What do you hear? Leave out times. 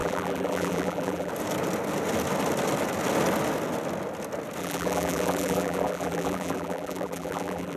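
Rain on a car's roof and windscreen heard from inside the cabin, a dense steady noise that swells and eases.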